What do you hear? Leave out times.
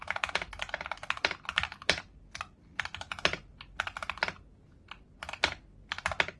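Typing on a custom 64-key mechanical keyboard with lubed Gateron Ink Black linear switches, an aluminium plate and a foam-dampened wooden case.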